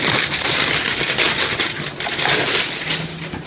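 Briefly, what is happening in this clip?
Clear plastic shrink wrap being torn and peeled off a cardboard game box, crinkling and crackling. A few sharp crackles come first.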